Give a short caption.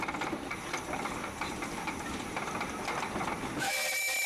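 2 ft narrow-gauge steam train running, its wheels clacking over the rail joints.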